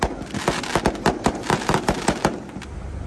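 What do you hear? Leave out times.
Fireworks going off overhead.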